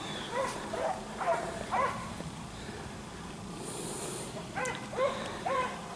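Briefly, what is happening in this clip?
Pack of beagles baying as they run a rabbit on its track. The short calls come in two spells.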